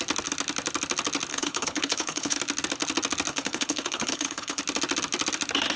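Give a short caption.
Hand-cranked 1973 Kenner cassette movie projector running film, its crank mechanism clattering in a fast, even stream of clicks.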